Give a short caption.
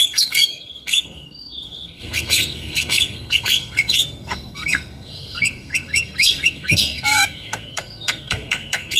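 Male Javan myna (jalak kebo) singing: fast runs of sharp clicking and chattering notes mixed with harsh squawks and whistled phrases.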